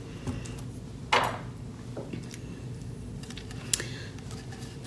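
A few faint, scattered clicks and one short rustle about one and a half seconds in, over a low steady hum.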